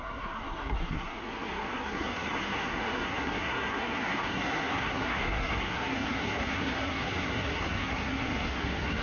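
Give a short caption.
ČD class 810 diesel railcar running through the station.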